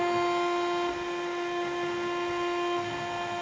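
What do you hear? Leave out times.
1.5 kW CNC router spindle running at a steady high whine while its bit cuts into an acrylic cylinder.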